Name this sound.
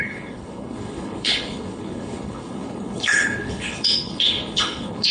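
parrot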